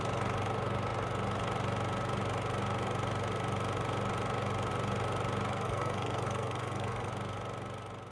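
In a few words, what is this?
machine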